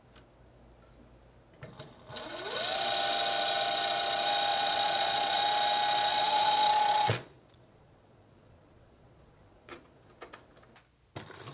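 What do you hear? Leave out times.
Industrial sewing machine stitching a hem, running in several bursts that each rise in pitch as the machine gets up to speed.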